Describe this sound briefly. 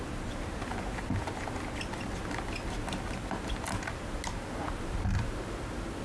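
Small screwdriver working on the screws of a Xiaomi Mi Drone 4K remote controller's plastic casing: scattered light clicks and taps of tool and plastic.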